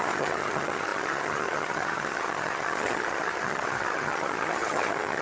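Steady rush of a stream running over rocks, with a few faint clicks and rustles close by.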